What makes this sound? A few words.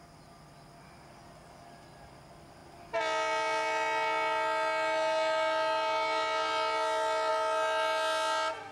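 diesel locomotive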